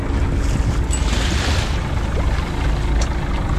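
Fishing boat's engine running steadily with a low rumble and a steady hum, with water splashing along the hull for a moment about a second in.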